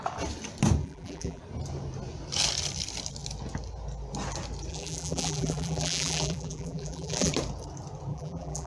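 Rubbish of paper and plastic rustling and crunching underfoot, with four louder crunches about a half, two and a half, five and a half and seven seconds in.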